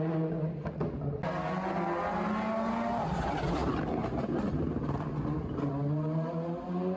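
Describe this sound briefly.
Rally car engines at full throttle as cars pass on the stage: each note climbs in pitch and drops back at every gear change, over and over. The sound comes in several short clips cut one after another.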